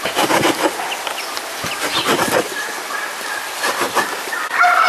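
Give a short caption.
Domestic fowl calling repeatedly in the background.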